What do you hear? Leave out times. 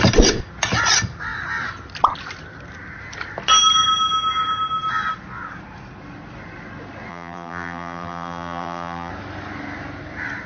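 Crows cawing now and then over outdoor background noise.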